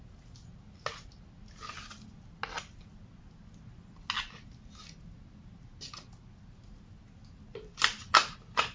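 Coarsely ground chickpea falafel mixture being scraped and shaken out of a plastic blender jar into a glass bowl: a series of short, separate scrapes and taps. Three louder knocks come close together near the end.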